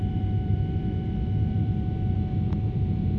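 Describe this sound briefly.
Boeing 777 cabin noise heard from a window seat beside the wing: the GE90 turbofans and the airflow make a steady low rush during the climb after takeoff.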